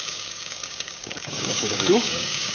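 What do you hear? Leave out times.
Food being browned in a hot frying pan.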